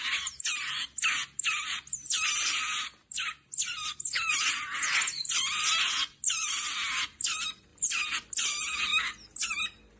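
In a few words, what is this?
otter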